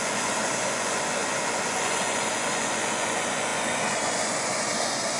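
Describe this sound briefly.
Gas torch flame heating a home-built Hero-style steam engine (a copper toilet-bowl float aeolipile).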